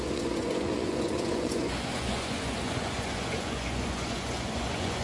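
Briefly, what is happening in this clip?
Storm water gushing and bubbling up out of an overloaded street manhole onto a flooded road, a steady rushing of water.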